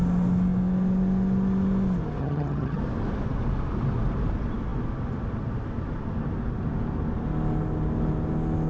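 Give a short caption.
BMW 118i's four-cylinder petrol engine, heard from inside the cabin, pulling hard through the gears of its manual gearbox.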